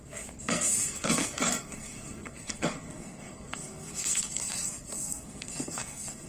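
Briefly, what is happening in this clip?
A sheet of paper being folded and creased by hand on a tabletop: scattered rustles, scrapes and light taps as the paper is turned and pressed flat along its folds.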